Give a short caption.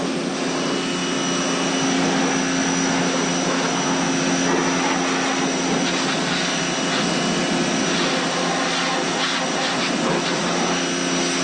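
A 2200 PSI pressure washer running: the steady hum of its motor and pump under the hiss of the water jet.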